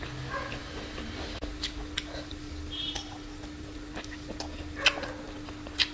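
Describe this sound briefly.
Close-miked eating sounds: chewing, lip smacks and wet mouth clicks as meat is picked off a fried chicken leg bone and eaten from the fingers.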